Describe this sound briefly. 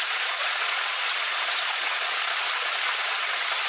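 Waterfall pouring into a rock pool: a steady, even rush of falling water, with a few faint clicks over it.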